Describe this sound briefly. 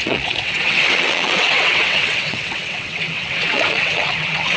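Small waves washing and lapping at the water's edge.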